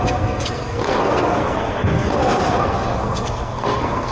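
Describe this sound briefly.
Tennis rally on an indoor hard court.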